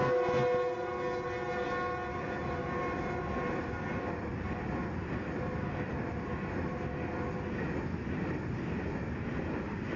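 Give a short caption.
A GE Evolution-series (GEU-40) diesel-electric locomotive's horn sounds as it passes.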